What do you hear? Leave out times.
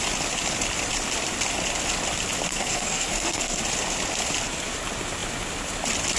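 Water from a small garden cascade splashing and rushing over boulders into a pond, a steady noise.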